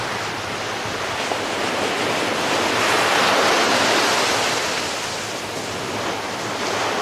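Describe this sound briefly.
Small ocean surf breaking and washing up a sandy beach.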